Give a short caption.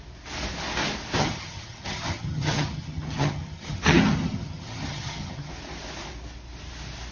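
Handling noise from unpacking and assembling a metal dog crate: rustling packaging and a series of knocks.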